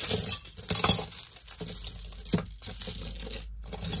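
Tangled metal necklaces and pendants clinking and jingling as they are pulled out of a pile of jewelry and handled, with irregular light clinks.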